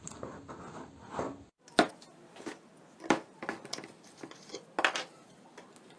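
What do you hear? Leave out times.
Small metal parts of a brass door hinge and its steel coil spring being handled: scattered sharp clicks and clinks.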